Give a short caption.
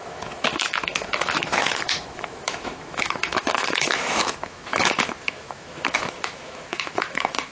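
Plastic LEGO minifigure blind bag crinkling as it is handled and squeezed between the fingertips, in irregular spells with short pauses.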